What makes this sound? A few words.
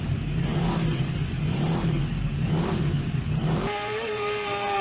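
motorcycle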